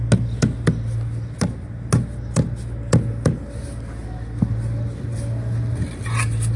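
Rubber mallet knocking on a precast concrete kerb stone, about eight sharp, irregular knocks, most of them in the first half, over a steady low hum. The kerb is being tapped down to line and level.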